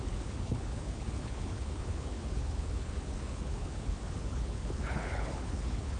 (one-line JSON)
{"title": "Beluga whales taking breaths in the fjord 64M5+9P L'Anse-de-Roche, QC, Canada - Beluga whales taking breaths", "date": "2021-10-26 11:46:00", "description": "The sounds of beluga whales surfacing to breathe as heard in the autumn forest high above the fjord. Two ravens pass by overhead. 3 of us watched and listened shuffling a little in the dry red and brown leaves underfoot. Such a peaceful spot and a very effecting experience. Sometimes the whales could be seen very briefly as they breached and disappeared.", "latitude": "48.23", "longitude": "-69.89", "altitude": "22", "timezone": "America/Toronto"}